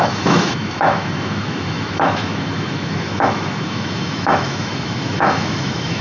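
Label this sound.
knife chopping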